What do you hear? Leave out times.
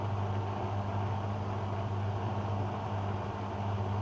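Beko WM74155LS washing machine's brush motor turning the drum at a steady speed, an even hum with no rise in pitch, as the machine holds the load against the drum during its out-of-balance check before the spin.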